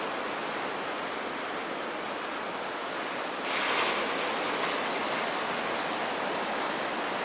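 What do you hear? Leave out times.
Ocean surf washing against the shore as a steady rush.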